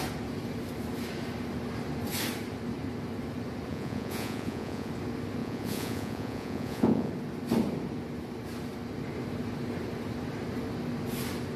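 Steel trowel scraping and slapping cement mortar in short strokes every second or two, over a steady machine hum. Two louder knocks come about six and a half and seven and a half seconds in.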